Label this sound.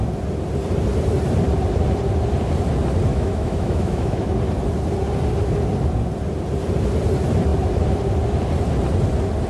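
soundtrack drone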